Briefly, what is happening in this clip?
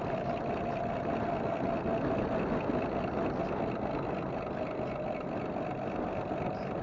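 Electric bike riding along a paved trail.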